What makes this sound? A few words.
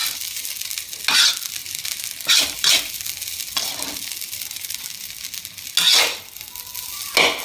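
wok spatula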